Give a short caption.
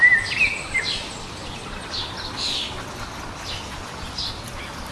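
Birds chirping and singing: a steady scatter of short, high chirps.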